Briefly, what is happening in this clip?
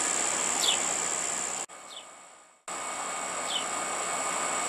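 Summer insects calling.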